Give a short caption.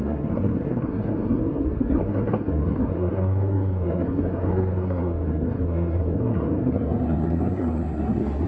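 A light aircraft's engine and propeller running in a steady drone, its pitch stepping up and down as power is changed.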